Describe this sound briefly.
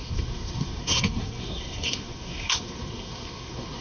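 Close-up eating sounds: chewing and lip smacks as rice and pork dinuguan are eaten by hand, with several sharp clicks.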